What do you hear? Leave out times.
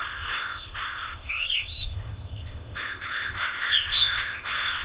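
Several crows cawing over and over in overlapping calls, with a few higher rising calls, over a steady low hum.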